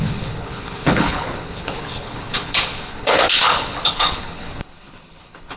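Scattered sharp metallic knocks and clinks over steady workshop room noise. A knock comes about a second in, and a louder cluster of bright, ringing clinks about three and a half seconds in. The background drops off abruptly near the end.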